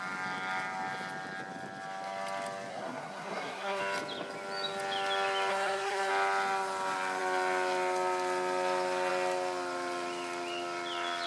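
The 156 cc engine of a large-scale RC model Bellanca running in flight overhead: a steady drone, its pitch easing down a little partway through as the plane passes.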